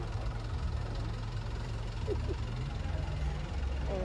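A truck engine idling steadily with a low hum.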